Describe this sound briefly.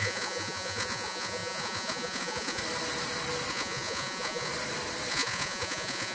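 Sawmill band saw running and cutting through a log: a steady loud mechanical noise with a strong high hiss from the blade in the wood.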